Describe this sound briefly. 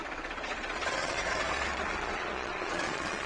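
Tractor's diesel engine running as the tractor drives off.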